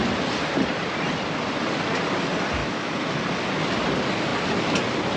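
Steady rushing noise of a moving tractor ride, mostly wind on the microphone, with no clear engine note.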